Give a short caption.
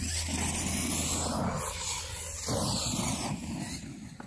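Pro-Line Pro-MT 4x4 RC truck's brushless electric motor whining up and down in pitch as it is driven hard over dirt, with tyre and chassis noise.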